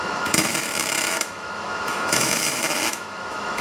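Welding arc crackling in short stitch-weld bursts on sheet-metal quarter panel, about three bursts of roughly a second each with brief pauses between; the last runs on past the end.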